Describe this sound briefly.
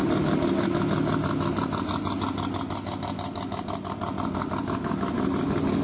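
Off-road race trucks and an off-road buggy running at low engine speed as they drive slowly past one after another.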